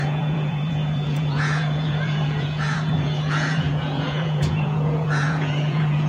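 Birds cawing, five or six short calls spaced irregularly about a second apart, over a steady low hum.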